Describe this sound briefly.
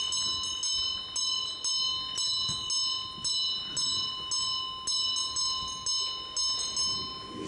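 A bell rung over and over, its ringing tone held between strokes.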